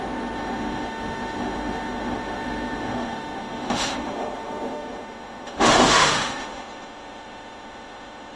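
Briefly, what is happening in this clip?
Heavily overloaded dashcam recording of a car's steady engine and cabin drone with a whine.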